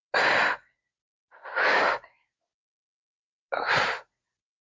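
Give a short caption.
A person breathing hard and forcefully through repetitions of a gym exercise.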